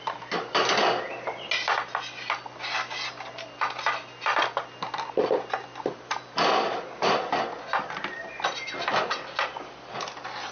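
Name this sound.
ceramic tile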